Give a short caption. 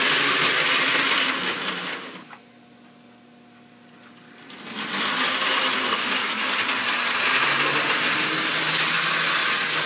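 Bachmann Thomas the Tank Engine model locomotive running on its track with a steady electric whir and hum.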